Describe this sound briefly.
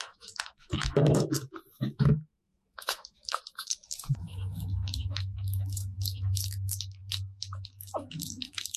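Baby civet chewing and smacking as it is hand-fed, with many wet mouth clicks and bites.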